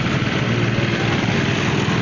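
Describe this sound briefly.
Several go-kart engines running steadily at once.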